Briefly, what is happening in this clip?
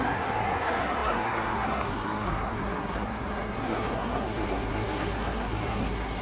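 Vintage fire engine driving slowly past, its engine running low and steady.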